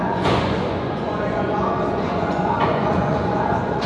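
Gym ambience in a large hall: indistinct background voices over a steady hum, with two short bursts of hiss about half a second and three seconds in.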